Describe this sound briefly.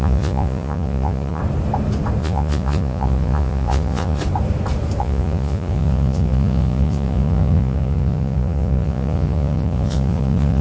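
Scania K360iB coach under way: a steady low engine hum with road noise, scattered rattles and clicks.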